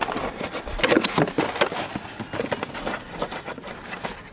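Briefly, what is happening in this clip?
Cardboard box being handled and opened by hand: irregular rustling, scraping and tapping of the cardboard flaps.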